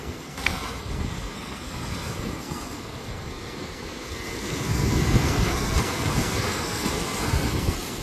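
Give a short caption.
Wind rumbling on the microphone over small waves washing in the shallows.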